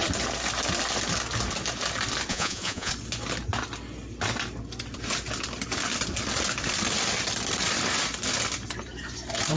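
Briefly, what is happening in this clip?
Plastic chip bag crinkling and rustling as it is handled and chips are shaken out onto a plate. It goes on in spells, with a few short pauses.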